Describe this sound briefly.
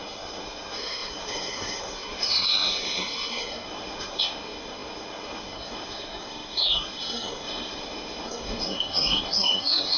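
Cinnamon-rumped seedeater (Sporophila torqueola) singing.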